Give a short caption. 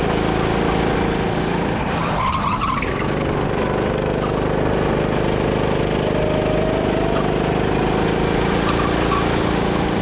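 Go-kart engine heard from onboard, lapping a track.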